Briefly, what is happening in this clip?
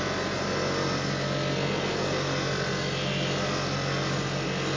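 A metal buckle plate is pressed against a spinning wire brush wheel on a bench grinder: a scratchy rush over the steady hum of the motor.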